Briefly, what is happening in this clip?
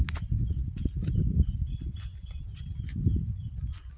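Wind buffeting a phone microphone, with the rustle and crackle of someone walking through dry grass and fallen teak leaves.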